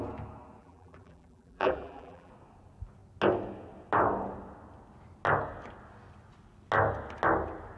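A series of heavy knocks at uneven intervals, about six loud ones and a few softer ones near the end, each ringing out for about a second.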